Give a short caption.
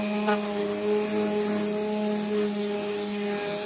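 Electric random orbital sander running steadily against the painted metal gunwale of a jon boat, grinding off chipped green paint.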